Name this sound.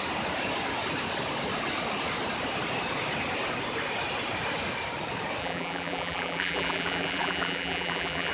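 jet engine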